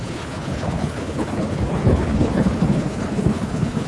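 Thunderstorm: steady rain with a low rolling rumble of thunder, fading in and swelling to its loudest partway through.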